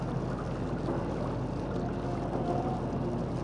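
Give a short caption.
Water lapping gently at a shoreline, a steady hiss-like wash.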